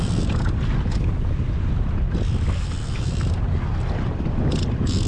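Wind buffeting the microphone and water washing against a jet ski's hull. Three bursts of higher hiss come near the start, in the middle and near the end.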